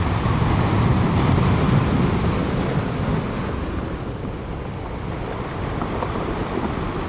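Steady rushing noise with no distinct events, swelling over the first two seconds and easing off a little after about four.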